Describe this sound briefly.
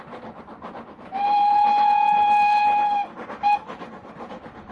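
Steam locomotive whistle.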